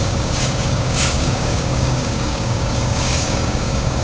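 Pressure washer running with a steady low hum from its motor and pump, while the water jet hisses against the car body. The hiss swells briefly a few times as the spray sweeps across.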